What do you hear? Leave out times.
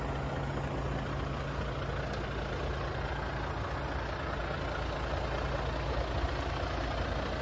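Heavy truck diesel engine idling steadily: a constant low drone with an even hum over it.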